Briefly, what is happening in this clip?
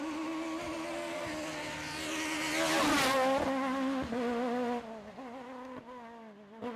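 Peugeot 306 Maxi rally car's high-revving four-cylinder engine at full throttle on a hill climb, its pitch climbing and dropping again and again through gear changes and lifts.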